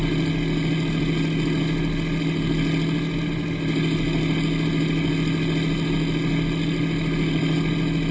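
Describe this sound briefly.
Large articulated four-wheel-drive tractor's diesel engine running steadily under load while pulling a plough through a field.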